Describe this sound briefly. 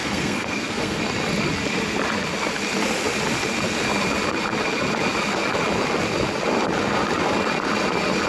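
Mountain bike rolling along a gravel trail: a steady rush of tyre noise and wind on the microphone, with occasional small knocks and rattles from the bike over bumps.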